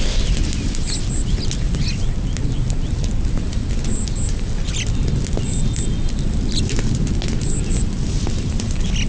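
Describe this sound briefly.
Wood fire crackling, with irregular sharp pops over a low steady rumble.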